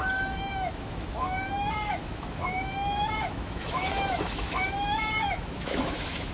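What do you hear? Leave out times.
An animal calling.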